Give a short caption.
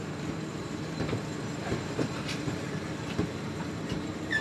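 A wire fryer basket clinking and knocking against steel a few times.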